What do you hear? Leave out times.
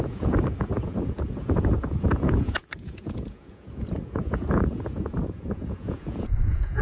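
Repeated blows of a large hammer on a rock nodule as it is struck to crack it open; sharp knocks come at irregular intervals throughout.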